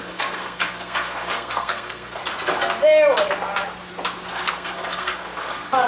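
A child's high-pitched voice speaking, loudest about three seconds in, with scattered light clicks and knocks during the first half.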